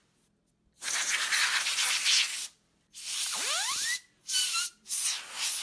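Can of compressed air sprayed through its red straw in four short hissing blasts, blowing dust out of an open laptop's cooling fan. A rising whine climbs during the second blast.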